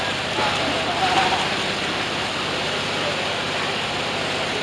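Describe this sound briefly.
Steady rush of running water in a bathing pool, with the voices and calls of bathers in the background.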